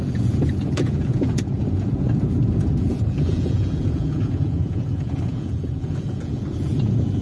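Car driving slowly over wet paving-block streets, heard from inside the cabin: steady, low engine and tyre noise, with a few sharp clicks.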